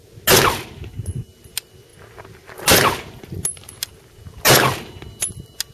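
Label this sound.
rifle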